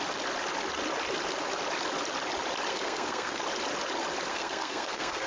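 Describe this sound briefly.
Shallow stream running over rocks, a steady, even sound of flowing water.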